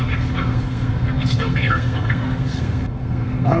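A steady low hum runs throughout, with faint, indistinct voices in the background.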